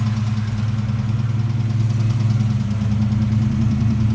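Fox-body Ford Mustang's 5.0-litre (302) small-block V8 idling steadily, freshly started.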